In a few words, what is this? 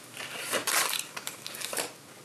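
packing paper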